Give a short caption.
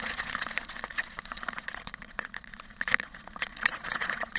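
Rain hitting a car's windshield and roof while driving, heard from inside the car: a dense, irregular patter of sharp drop hits over road noise.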